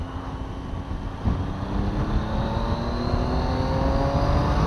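Triumph Tiger 800's three-cylinder engine accelerating. Its pitch drops about one and a half seconds in, then climbs steadily as it gets louder.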